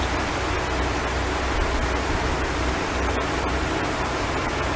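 Steady hiss of background noise with a low hum underneath, from the narrator's recording microphone picking up the room between words.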